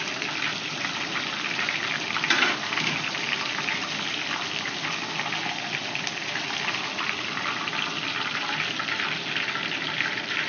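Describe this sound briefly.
Battered razorfish pieces deep-frying in a pan of hot oil: a steady, dense sizzle and crackle.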